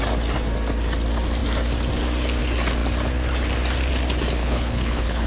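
Snowmobile engine running steadily while towing a sled through snow, a constant low drone with a few steady tones, mixed with wind buffeting the microphone.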